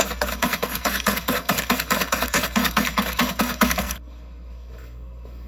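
Wire balloon whisk beating cream and sugar by hand in a stainless steel bowl to whip chantilly: rapid rhythmic clicking of the wires against the metal bowl, about five strokes a second. It breaks off about four seconds in and starts again just at the end.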